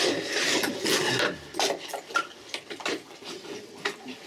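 Medical equipment being handled: a rustle in the first second, then a string of sharp clicks and knocks at irregular intervals.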